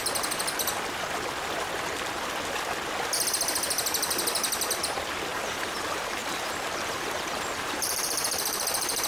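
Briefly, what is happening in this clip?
Crested jay (cililin) calling.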